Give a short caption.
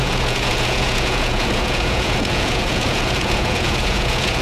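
Car driving on wet roads, heard from inside the cabin: a steady low engine hum and tyre noise under the hiss of rain on the windshield.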